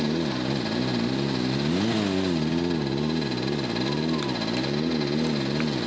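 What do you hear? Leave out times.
Sport bike engine revving under a stunt rider's throttle.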